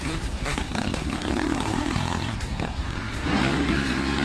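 Honda four-stroke motocross bike running hard on a dirt track, its engine note rising and falling as the rider works the throttle through a turn, then getting louder as it revs up about three and a half seconds in.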